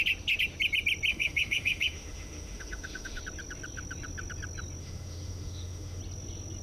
Mockingbird on a roll
fostex fr2le and at3032 omnis